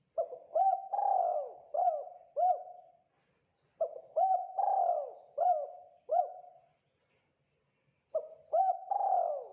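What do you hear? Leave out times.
Spotted dove (tekukur) cooing.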